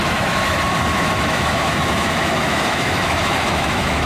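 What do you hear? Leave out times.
Heavy diesel earthmoving machinery working, its engines running loud and steady, with faint high whines coming and going.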